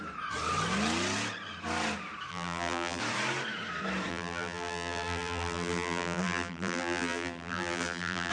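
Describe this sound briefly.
Car engines revving up and falling back again and again, with tyres squealing and skidding as cars drift and spin donuts.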